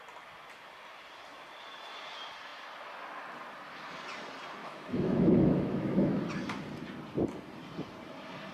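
Thunder: a loud low rumble about five seconds in, dying away over a second or two, followed by a few short sharp cracks, over a steady background hiss.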